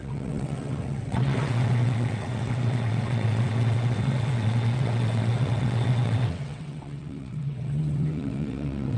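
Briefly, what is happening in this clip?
Washing machine running a wash cycle on its newly replaced gearbox.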